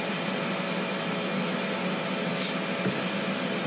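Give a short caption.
Steady kitchen hiss with a low hum.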